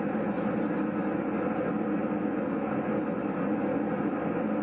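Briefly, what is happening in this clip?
A loud, steady mechanical drone with no breaks or changes in level.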